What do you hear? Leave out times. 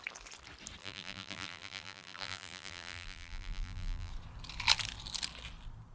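Crisp crackling of freshly deep-fried battered chicken.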